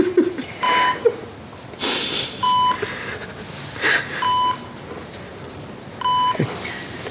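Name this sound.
patient monitor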